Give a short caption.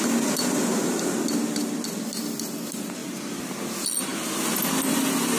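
Light metallic clicks and taps of a screwdriver against the metal housing of a motorcycle starter motor as its cover bolts are worked.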